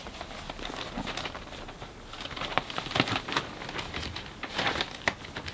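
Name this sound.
paper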